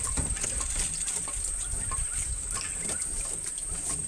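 Scattered light taps and rattles from a wire-mesh fish trap being handled with caught fish moving inside, over a steady high whine.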